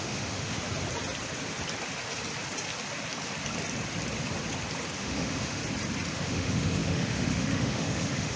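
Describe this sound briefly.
Heavy rain and floodwater running through a street, a steady rushing hiss.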